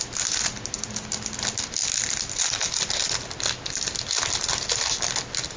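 Shiny wrapper of a 2002 Topps Total baseball card pack being torn open and crumpled by hand: quick, irregular crinkling and crackling, thickest about one and a half to three seconds in.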